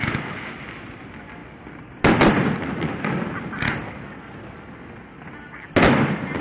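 Fireworks going off: two sudden loud bangs about four seconds apart, each trailing off in a rumbling, crackling tail, with a few smaller pops in between.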